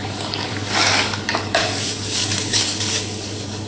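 Rustling and light knocks of hands handling plastic packets and dry china grass (agar-agar) strands at a stainless steel pot, with two sharp taps about one and a half seconds in, over a steady low hum.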